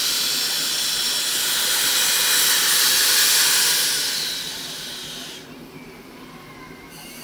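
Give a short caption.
Denver & Rio Grande Western 340, a 2-8-0 narrow-gauge steam locomotive, hissing loudly as steam blows from its open cylinder cocks while it eases forward.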